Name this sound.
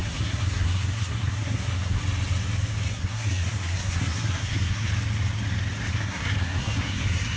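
freight train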